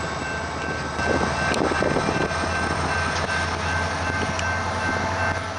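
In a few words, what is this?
train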